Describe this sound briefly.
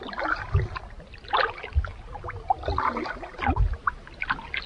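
Canoe being paddled on calm water: irregular splashes and trickles of paddle strokes and water dripping off the blade.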